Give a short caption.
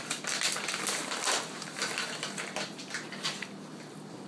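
A cluster of light clicks, taps and scrapes on a tabletop as a cat noses and paws at cards laid on a wooden table.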